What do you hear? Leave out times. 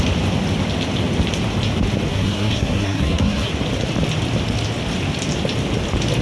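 Heavy rain falling steadily.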